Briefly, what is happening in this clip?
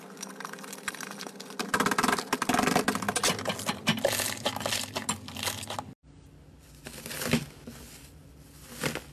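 Hands squeezing and kneading slime, a dense wet squishing and crackling.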